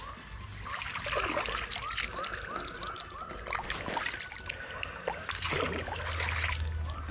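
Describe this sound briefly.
Hand scoop net swept through shallow pond water, sloshing and splashing, while netting baby shrimp and small fry.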